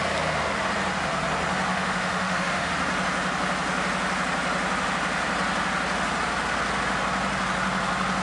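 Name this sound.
motorcycle engine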